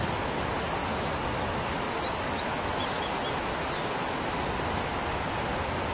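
Steady outdoor noise of wind and water, with a few faint short bird chirps about three seconds in.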